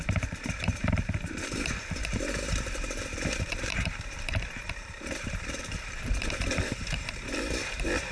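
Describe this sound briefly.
Dirt bike engine running at low revs while descending a steep rocky track, with frequent knocks and clatter from the wheels and suspension striking rocks.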